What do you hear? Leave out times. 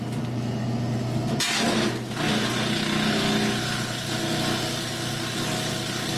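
SEM model 1012 high security disintegrator with its 10 hp motor starting up abruptly and running steadily.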